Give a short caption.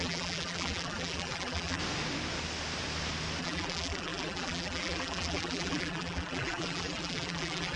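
Steady rush of airflow over a wing-strut-mounted camera in flight, with the even drone of the Ikarus C42 ultralight's engine and propeller underneath.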